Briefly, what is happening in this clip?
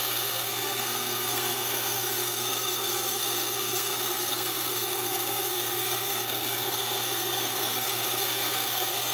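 Small wet lapidary saw running steadily with a constant hum while an agate is pushed slowly through the blade.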